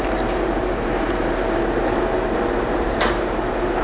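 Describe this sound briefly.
Steady rumble and hum of a train at a station platform, with a few faint clicks.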